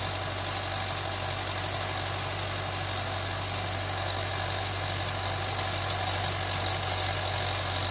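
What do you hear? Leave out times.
Mahindra Yuvo tractor's diesel engine running steadily while it drives a 7-foot rotavator through hard soil. The drone grows gradually louder as the tractor comes closer.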